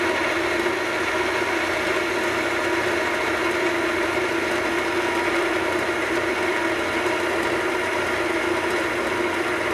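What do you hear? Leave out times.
Vertical metal-cutting bandsaw running with a fine-tooth bimetal blade cutting a slot in a hand-fed metal bar, a steady hum with a strong constant tone under the cut. The first cut is run without lubricant.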